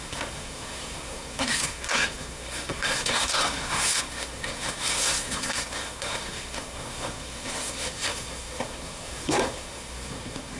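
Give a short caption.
Hands handling model-airplane parts on a workbench: scattered light rustles, scrapes and soft taps.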